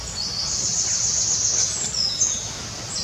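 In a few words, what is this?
bird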